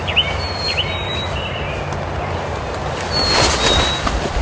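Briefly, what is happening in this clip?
Songbirds calling.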